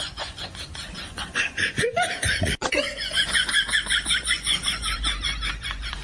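Someone laughing in quick, high-pitched bursts, getting louder from about one and a half seconds in.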